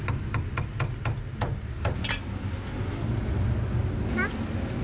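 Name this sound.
cleaver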